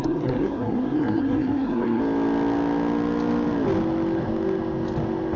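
McLaren MP4-12C's twin-turbo V8 engine heard from inside the cabin while driving. The engine note jumps up in pitch about half a second in and holds with a slight rise under load for about three seconds. It falls back around three and a half seconds in and again near the end.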